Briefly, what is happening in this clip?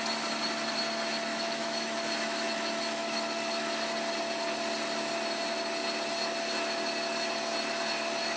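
Rotary carpet extractor running steadily as it works the carpet: its spinning cleaning head and the vacuum suction through the hose make one unbroken drone with a steady high whine.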